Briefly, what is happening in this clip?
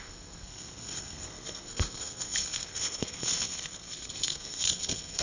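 Stiff clear plastic shirt-collar packaging crinkling and clicking as a kitten bats and bites at it.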